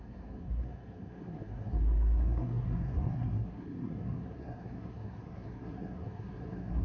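A 2024 Chevy 2500HD's 6.6-litre gas V8 under hard acceleration, heard from inside the cab as a deep engine rumble with road noise while the truck pulls from about 20 to over 50 mph. It is loudest about two seconds in and again near the end.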